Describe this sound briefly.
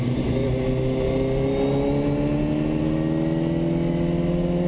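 Sport motorcycle engine running at steady revs under wind noise.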